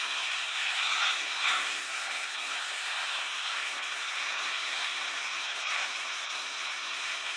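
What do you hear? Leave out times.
Airbrush blowing a steady hiss of compressed air over drops of black primer.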